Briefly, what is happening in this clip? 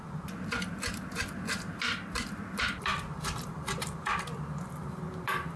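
Chef's knife chopping carrots on a cutting board.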